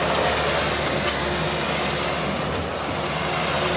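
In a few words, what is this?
skid steer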